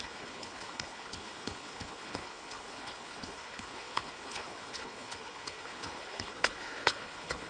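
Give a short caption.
A stone pestle knocking into a stone mortar as chillies are pounded.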